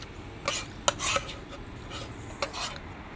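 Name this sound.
cutlery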